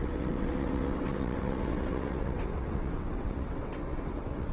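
Heavy wind blast on the microphone of a sport motorcycle riding at highway speed, with the bike's engine running beneath it. The engine's steady note fades into the wind noise about two seconds in.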